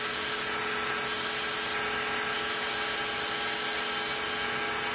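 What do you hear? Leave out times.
Fadal CNC vertical mill's spindle running an end mill through a black plastic handle blank, a steady machining whine with a hiss of cutting on the finishing pass.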